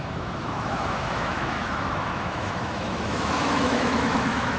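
Claas Lexion 770 TT combine harvester running under load while threshing rapeseed, a steady mechanical drone heard from across the field. It grows a little louder in the second half.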